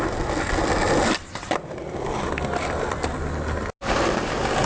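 Skateboard wheels rolling on asphalt, with one sharp clack of a board about one and a half seconds in. The sound cuts out briefly near four seconds, then the steady rolling of skateboard wheels on the street resumes.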